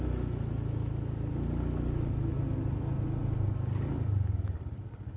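Motorcycle engine running at low speed with the bike rolling over a dirt track, then easing off and falling in level about four and a half seconds in as it slows.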